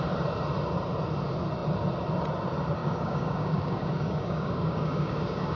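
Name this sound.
jet engine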